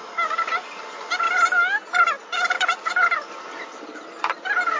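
Poultry calling in a series of short wavering calls, with a rapid trill in the middle. A single sharp click comes near the end.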